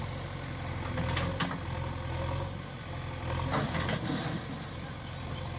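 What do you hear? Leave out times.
JCB 3DX backhoe loader's diesel engine running steadily while the backhoe works.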